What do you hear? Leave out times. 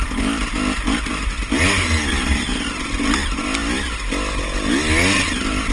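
Off-road dirt bike engine being ridden along a trail, its pitch rising and falling again and again with the throttle, over a constant low rumble.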